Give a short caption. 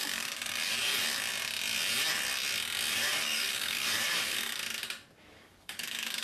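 Bicycle freewheel ratchet buzzing in fast clicks as the cranks are turned backwards while the pedals are tightened with a pedal spanner. Two long runs.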